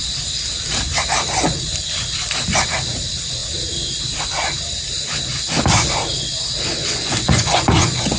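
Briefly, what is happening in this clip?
Kitchen knife slicing raw pork belly on a wooden chopping board.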